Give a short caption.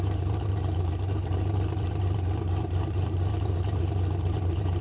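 Turbocharged LM7 5.3-litre V8 in a Chevy S-10 pickup idling steadily.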